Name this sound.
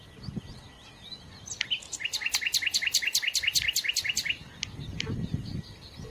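songbird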